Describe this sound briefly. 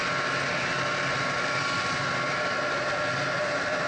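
Snowmobile running steadily at trail speed: an even engine whine over a rushing noise, with no change in pace.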